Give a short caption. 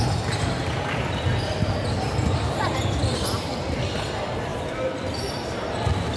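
Basketball bouncing on a hardwood court, with repeated low thumps through the stoppage, under indistinct chatter from players and spectators.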